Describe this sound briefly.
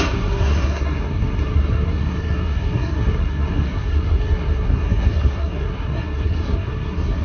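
Passenger train pulling out.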